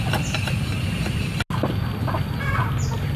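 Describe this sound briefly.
Chickens clucking, with short calls early on and over a steady low hum.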